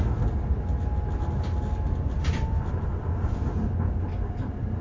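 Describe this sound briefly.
Hakodate City Tram 3000 series car 3002 running, heard from inside: a steady rumble of wheels on rail with a few sharp clicks.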